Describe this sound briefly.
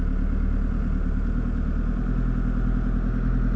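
Safari game-drive vehicle's engine running steadily as it drives slowly off-road through tall grass.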